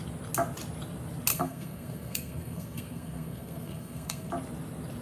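A metal fork clicking lightly against a glass bowl as it picks through noodles and vegetables, about seven scattered clicks, over a faint steady low hum.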